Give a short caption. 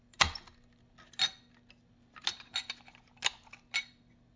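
Light metal clinks and taps, about seven of them at uneven intervals, from the metal cap and chamber of a Pyrotronics industrial smoke detector being taken apart by hand. A faint steady low hum runs underneath.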